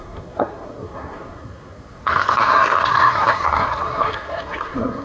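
CVT fluid gushing and splashing out of the transmission valve body as the oil strainer is pulled off, starting suddenly a little over two seconds in and tapering off over about two seconds. A light click comes just before, about half a second in.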